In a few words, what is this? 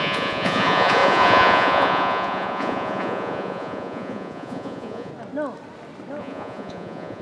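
shouting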